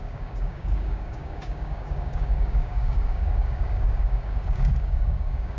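Car driving at highway speed: a steady, heavy low rumble of road and wind noise heard from inside the car.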